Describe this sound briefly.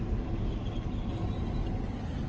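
Vehicle in motion heard from inside its cabin: a steady low rumble of engine and road noise.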